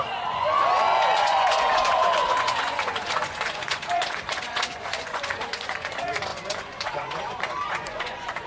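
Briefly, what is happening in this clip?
Crowd clapping steadily.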